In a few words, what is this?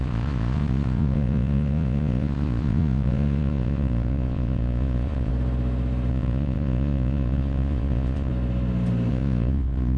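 rally car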